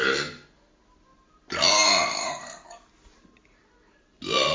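Three loud, drawn-out burps, each about a second long: one right at the start, one about one and a half seconds in, one near the end.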